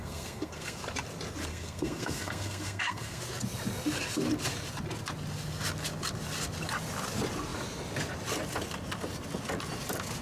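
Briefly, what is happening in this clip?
Scattered light clicks and knocks of hands handling plastic connectors and fuel-line fittings in a car's engine bay, with paper napkins rustling, over a faint low hum that comes and goes.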